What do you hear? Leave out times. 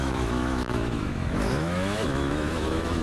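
Husqvarna motocross bike's engine heard from on board, revving hard and dropping again over and over as the rider accelerates, shifts and brakes round a dirt track.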